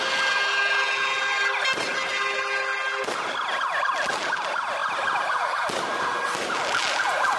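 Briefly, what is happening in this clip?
Several fire engine sirens wailing at once, their rising and falling wails overlapping, with steady horn tones that start and stop. Sharp cracks sound now and then through the wailing.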